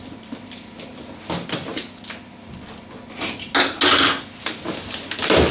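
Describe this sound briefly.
Scissors snipping and sliding through packing tape on a small cardboard box, in scattered clicks.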